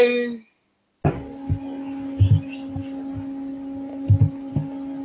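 A steady held tone fades out about half a second in. After a short silence, a steady hum sets in, with a handful of soft low thumps at irregular intervals.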